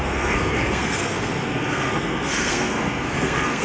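Steady background rumble and hiss, even throughout, with no distinct knocks or clinks.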